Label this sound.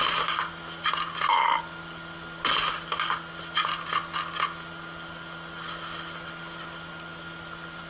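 parrot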